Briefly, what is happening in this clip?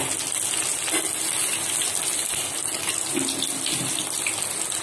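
Coated chicken pieces deep-frying in mustard oil over low heat, a steady high sizzle.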